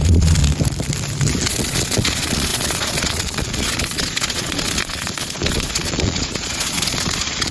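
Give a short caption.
Dry prairie grass burning, with a dense, steady crackle of many small snaps as the flames spread through the stalks.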